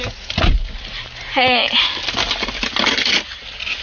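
A car door shutting with a single heavy thump about half a second in. Then comes a brief hummed voice sound, and light clicking and rattling as things are handled in the car cabin.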